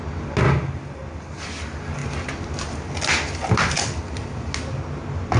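Handling noises of a cling film roll and a metal baking tray on a countertop: a sharp knock about half a second in, then lighter clicks and plastic rustles, over a steady low hum.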